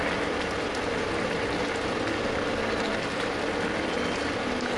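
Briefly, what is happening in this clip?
Ridge gourd and potato curry boiling in a pan, a steady bubbling hiss of the cooking liquid.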